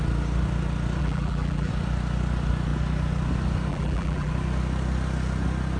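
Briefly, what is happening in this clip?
Engine of a moving motor vehicle running steadily as it drives along a road.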